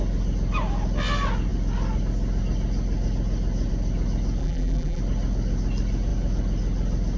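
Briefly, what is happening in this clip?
Vehicle engine idling steadily with a low hum.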